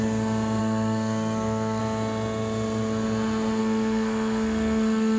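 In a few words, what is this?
roll forming machine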